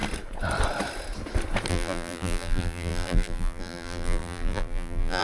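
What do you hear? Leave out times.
Nukeproof Mega mountain bike descending a rough forest dirt trail: tyres rolling over dirt and roots, with a steady run of knocks and rattles from the bike over the bumps.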